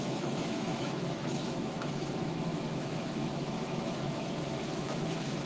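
A gas stove burner running with a steady rushing noise under a pan of butter chicken gravy.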